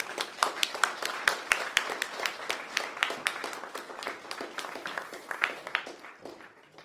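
Audience applauding with many quick, irregular claps that thin out and die away near the end.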